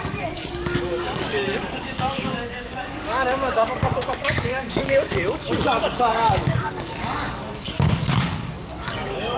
Aclimação, São Paulo - Young Brasilians playing soccer on a small playground
Close to the Aclimaçao Park, a few young people are playing soccer on a small playground (used as a basket playground too).
Recorded by a binaural Setup of 2 x Primo Microphones on a Zoom H1 Recorder
São Paulo - SP, Brazil